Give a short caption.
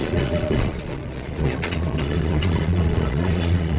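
Electric streetcar San Jose Railroads #124 running on its track, heard from the motorman's platform.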